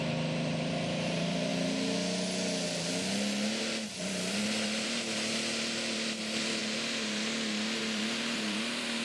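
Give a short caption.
Modified International diesel pulling tractor under full power pulling the sled, a steady, loud engine drone.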